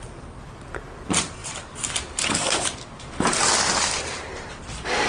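Pattern paper rustling and sliding as hands smooth a sheet into place over other paper pieces: a few short scrapes, then a longer rustle a little before three and a half seconds in and another just before the end.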